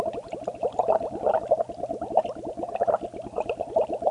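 Blowing through a drinking straw into a glass of water: a steady run of quick, closely spaced bubbles, made as foley for water boiling in a teapot.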